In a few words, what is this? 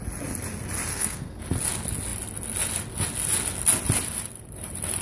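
cellophane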